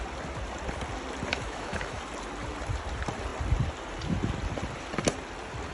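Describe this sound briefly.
Shallow creek running over gravel and stones, a steady rush of water, with scattered clicks and crunches from steps on the rocks and a low rumble of wind on the microphone.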